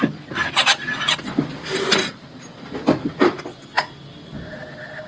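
Hand-turned valve seat cutter scraping the valve seat of an engine cylinder head in several short strokes, with a sharp click about four seconds in.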